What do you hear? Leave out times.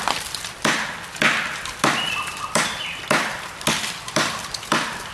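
Blows of a blade chopping into a tree trunk.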